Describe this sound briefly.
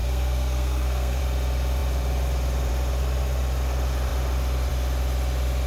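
Genie S-40 boom lift's engine running steadily while the boom is raised and extended under hydraulic power, with a steady hum throughout.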